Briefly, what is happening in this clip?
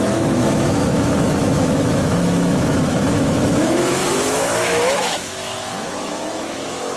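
Drag-race car engines running loud at the strip.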